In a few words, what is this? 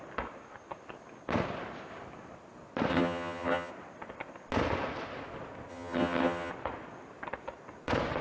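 fireworks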